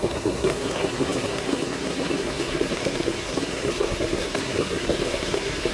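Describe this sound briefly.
Thick, creamy chicken stew bubbling steadily at a simmer in a wide pan on the stove.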